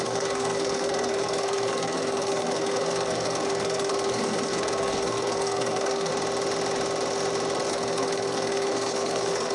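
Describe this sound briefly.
Film projector running steadily: a constant mechanical whir with a steady hum that does not change.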